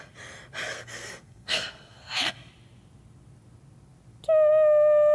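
A woman's ragged, gasping breaths, five or six in quick succession. Near the end comes a steady high tone like a long beep, held for about a second.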